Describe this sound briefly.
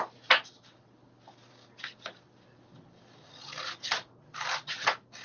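Scissors cutting through a sheet of printed sublimation paper, with the paper rustling.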